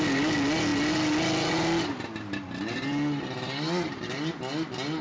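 Polaris RMK 900 snowmobile's two-stroke engine revving hard. The pitch wavers and is held high for about two seconds, then rises and falls in shorter surges as the sled pulls away.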